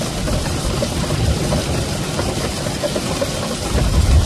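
Heavy hail and rain: large hailstones drumming and bouncing on a car roof and the ground in a dense, continuous clatter. A low rumble builds near the end.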